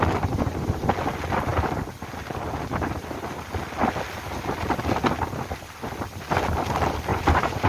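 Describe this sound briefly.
Rough, cyclone-driven sea surf churning and washing over the shore, swelling and falling in surges, with gusty wind buffeting the microphone.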